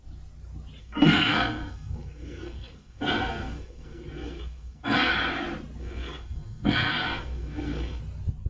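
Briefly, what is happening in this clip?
A man breathing hard from exertion during prone back exercises.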